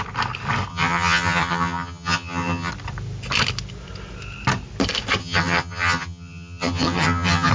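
Small toy cars handled and set down on a cardboard box floor: scattered light clicks, clacks and scrapes as they are picked up and lined up.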